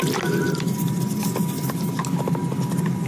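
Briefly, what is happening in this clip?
Brush scrubbing an old Husqvarna chainsaw's plastic housing parts in soapy water: a steady rasp of bristles with scattered clicks and light knocks as the parts are handled.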